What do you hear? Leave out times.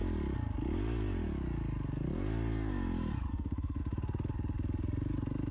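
Four-stroke single-cylinder dirt bike engine running under load, its pitch rising and falling again and again as the throttle is opened and closed.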